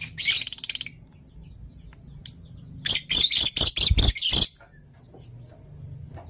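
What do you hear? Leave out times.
Blue lovebirds chattering.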